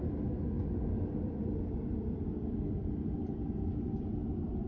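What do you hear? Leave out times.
Sinbundang Line subway train running through a tunnel: a steady low rumble of wheels and running gear on the rails, with a few faint ticks.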